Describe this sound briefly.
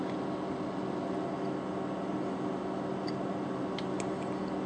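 Steady low hum of indoor room noise.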